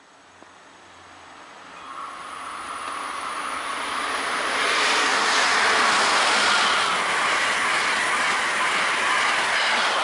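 Amtrak Acela Express electric trainset approaching at speed and passing close by: a rush of wheels on rail that builds steadily and is loudest about five to seven seconds in.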